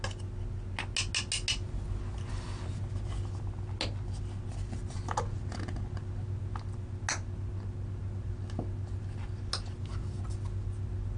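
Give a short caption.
A metal spatula tool scraping and chipping pressed metallic eyeshadow out of its plastic pan, with many small scratchy clicks.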